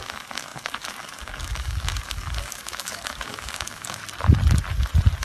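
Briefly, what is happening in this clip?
Crackling and fine clicking of a pāhoehoe lava toe's crust cracking as the molten lava oozes forward.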